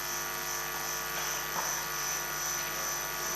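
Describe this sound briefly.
Low steady electrical hum, a stack of unchanging tones, with a few faint scattered knocks and clicks.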